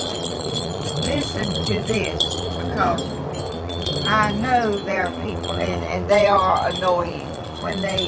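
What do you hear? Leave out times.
Wind chimes ringing steadily in a breeze, loud enough to bother the speaker.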